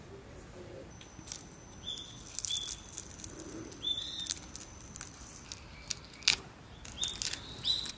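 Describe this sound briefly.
The shell of a charcoal-grilled prawn being cracked and peeled off by hand, making many irregular crisp snaps and crackles.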